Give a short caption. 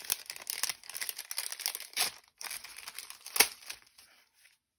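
Clear cellophane packaging crinkling and tearing as it is pulled open.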